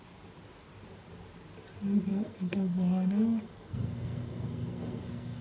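A woman's short, wordless voice, a held low murmur while she concentrates, about one and a half seconds in. A steady low hum starts about three and a half seconds in and keeps going.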